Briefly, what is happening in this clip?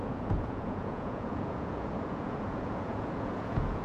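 Steady rushing noise of wind on the microphone and water moving along an open canoe's hull, broken by several short dull thumps.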